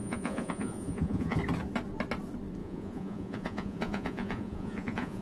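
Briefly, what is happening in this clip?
A knife sawing around a plastic container on sponge cake.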